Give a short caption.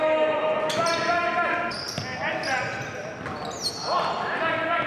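A basketball game in a gymnasium: a ball dribbling and bouncing on the hardwood court among players' shouts and calls.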